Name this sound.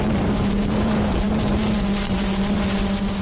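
drone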